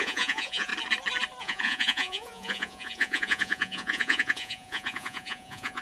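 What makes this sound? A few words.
animal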